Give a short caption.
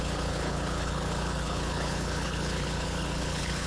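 Pressure washer running steadily, its small engine droning under the hiss of the water jet spraying the car's hood and windshield.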